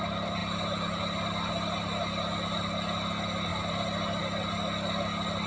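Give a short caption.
Small electric fan running steadily: an unchanging whir with a low hum.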